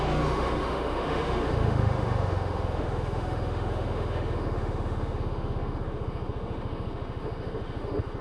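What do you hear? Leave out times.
Motor scooter running along a road, its engine and road rumble steady.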